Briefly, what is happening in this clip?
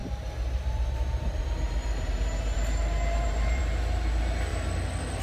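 V/Line passenger carriages rolling past, a steady heavy low rumble from the wheels on the rails with a faint whine that rises slowly in pitch.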